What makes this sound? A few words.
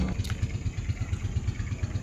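engine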